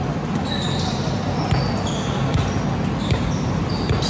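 A volleyball being struck or bounced four times at an even pace, about once every 0.8 s, with sneaker squeaks on the gym floor.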